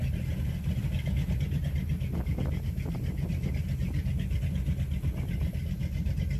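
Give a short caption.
Baja 272 powerboat's engine idling steadily with a low, even sound, with a few faint knocks over it.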